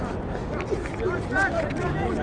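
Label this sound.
shouting players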